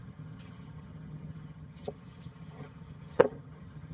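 Cast iron weights being handled on a windowsill: a light knock about two seconds in and one sharp knock near the end as a weight is set down, with handling rustle in between, over a faint steady low hum.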